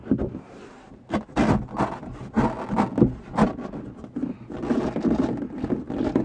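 Carpet-wrapped luan trim panel being pried and pulled off a subwoofer wall: a series of scrapes, knocks and rubbing, then denser rasping scraping in the last two seconds. The industrial-strength Velcro holding it makes it hard to free.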